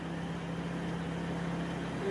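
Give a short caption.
Car engine running in first gear, turning the raised rear axle and its differential: a steady hum that slowly grows a little louder.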